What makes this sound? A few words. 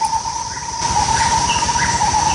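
bird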